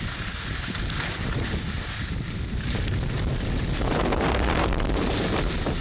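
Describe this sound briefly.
Wind buffeting the microphone of a camera carried by a moving skier, over the continuous hiss and scrape of skis on hard-packed snow.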